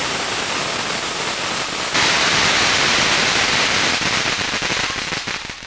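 Firework fountains spraying sparks with a steady hiss. It gets louder about two seconds in, then dies away over the last two seconds with a few crackles as the fountain burns out.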